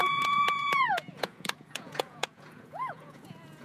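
A spectator cheering on a barrel-racing rider: a long, high held shout of "go", then several sharp clicks and a short second "go".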